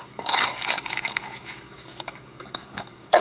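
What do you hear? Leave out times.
Hands twisting open a large gold plastic egg: sharp plastic clicks and scraping as the halves work loose.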